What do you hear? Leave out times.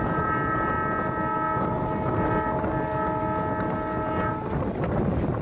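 Meter-gauge passenger train running, a steady rumble of the moving coach heard from its open doorway.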